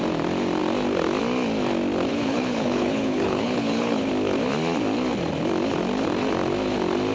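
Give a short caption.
Race quad's engine heard from on board the machine, revving up and down continuously as the rider accelerates and backs off through the track's corners.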